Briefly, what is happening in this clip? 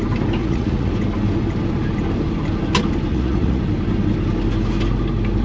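Cab sound of a 1975 Chevrolet C20 pickup on the move: the engine runs steadily under a low road rumble, with a few sharp clicks and rattles now and then.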